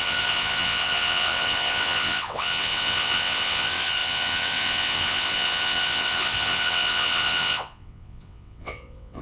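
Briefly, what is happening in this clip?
Pneumatic die grinder running at a steady high whine as it ports the aluminium housing of a TVS twin-screw supercharger, the pitch dipping slightly as the bit bites.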